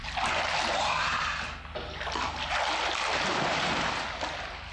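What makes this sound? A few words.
splashing water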